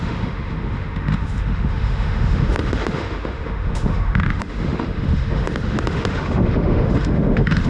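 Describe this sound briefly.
Aerial fireworks display: a rapid, irregular string of bangs and crackles from shells bursting overhead, over a steady low rumble.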